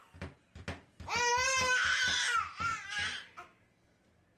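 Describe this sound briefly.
A 14-month-old baby crying in frustration at a locked cabinet door: two long, loud wails.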